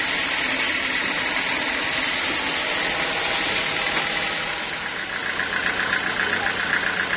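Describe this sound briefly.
Sawmill machinery running: a steady, engine-like drone.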